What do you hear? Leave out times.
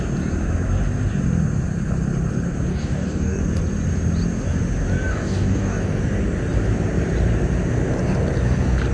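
Steady low rumble of wind buffeting the camera microphone.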